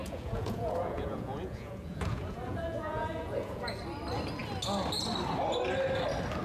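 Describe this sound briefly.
Basketball bouncing on a hardwood gym floor around a free throw, a few separate bounces, with people's voices calling out in the gym.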